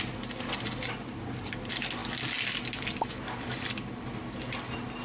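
Paper tea-bag sachets being torn open and unwrapped, a run of crinkling paper rustles, with one sharp click about three seconds in.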